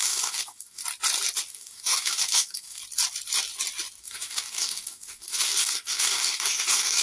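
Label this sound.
plastic bag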